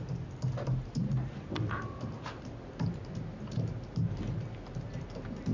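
Typing on a slim white computer keyboard: quick, uneven key clicks, with a short steady tone about two seconds in.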